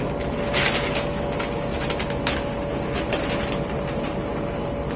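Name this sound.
plastic film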